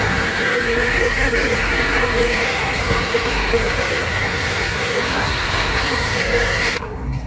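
Floor edger sander running, its spinning sanding disc grinding down the seams of an OSB subfloor: a steady hum with a steady whine over it. The sound stops abruptly about six and a half seconds in.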